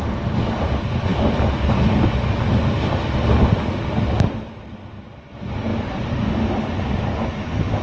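Moving Indian passenger train heard from inside the carriage by the window: a steady rumble and rattle of the wheels running on the track. The noise drops off sharply for about a second just past the middle, then comes back.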